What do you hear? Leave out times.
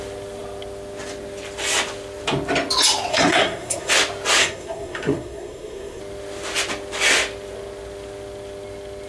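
Irregular metal clanks, knocks and scraping as a workpiece and vice on a workshop machine are handled and adjusted by hand, in clusters with pauses between. Under them runs a steady low hum.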